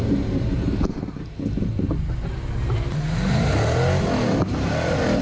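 Rock crawler buggy engines revving up and down in rising and falling pulls as the crawlers climb over rock.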